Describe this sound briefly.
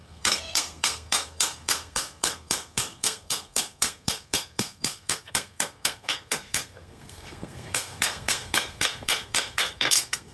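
Hand hammer forging a steel cleaver blade on a post anvil.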